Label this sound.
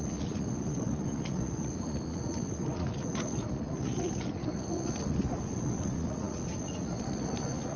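insects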